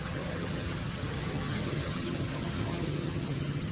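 Steady background noise: an even hiss with a low, constant hum underneath, and no animal calls standing out.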